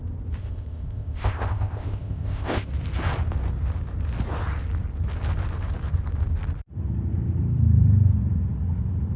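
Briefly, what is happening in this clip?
Steady low road and engine rumble inside the cabin of a moving van.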